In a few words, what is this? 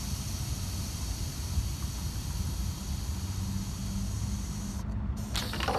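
pressure release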